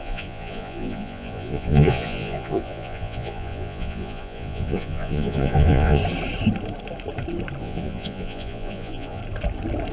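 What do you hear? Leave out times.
Underwater sound from a camera in a waterproof housing.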